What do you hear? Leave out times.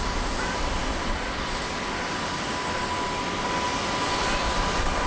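Jet engines of an Airbus A340-300, its four CFM56 turbofans, running as the airliner rolls along on the ground.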